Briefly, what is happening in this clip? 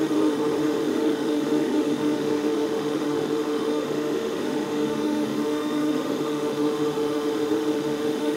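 Steady electrical hum of a running appliance, several held tones that do not change.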